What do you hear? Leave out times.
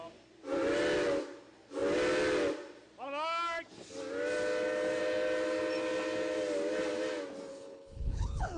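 Steam locomotive whistle sounding a chord: two short blasts, a third short one that slides in pitch as it opens.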